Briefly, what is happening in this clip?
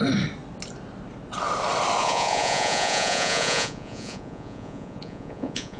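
Aerosol whipped-cream can sprayed straight into the mouth.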